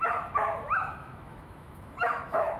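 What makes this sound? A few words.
dog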